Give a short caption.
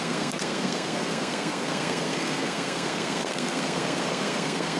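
Heavy downpour: rain falling steadily as an even hiss.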